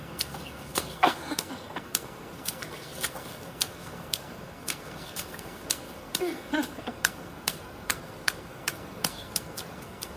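Quick light slaps of a hand on pool water and wet skin, in a steady run of about three a second.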